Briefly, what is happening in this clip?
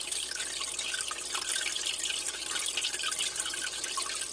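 Aquarium water trickling and bubbling steadily, a high-pitched fizz with fine drips.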